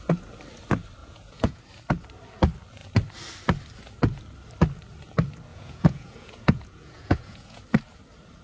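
Footsteps climbing a stairway at a steady walking pace: about sixteen firm footfalls, one every half-second or so.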